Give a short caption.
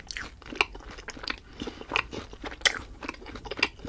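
Close-miked biting and chewing of crispy fried food: dense crunching of a fried coating.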